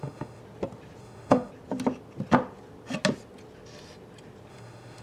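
The wooden back door of a Howard Miller 612-436 mantel clock case is pulled open by its knob and handled. It makes a series of knocks and clicks, loudest about a second and a half and two and a half seconds in.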